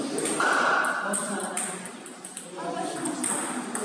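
Table tennis balls clicking off tables and paddles around a playing hall, with a loud voice calling out briefly about half a second in and fainter voices later.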